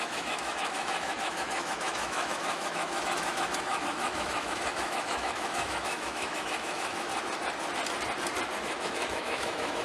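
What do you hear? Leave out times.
Lionel O27 electric model trains running on three-rail track: a steady whir of the motors with the sound of metal wheels rolling over the rails, with no let-up.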